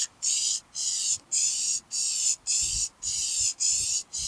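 Aerosol spray-paint can (Duplicolor trim and bumper paint) hissing faintly in short bursts of about half a second, one after another with brief breaks, as light passes of paint are laid on.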